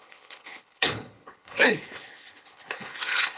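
Metal tool handling on a boiler's gas valve piping, with a pipe wrench being set on the valve: two sharp knocks about a second and a half and one and a half seconds in, then lighter metallic clatter near the end.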